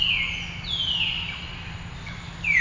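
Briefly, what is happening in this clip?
Bird calls.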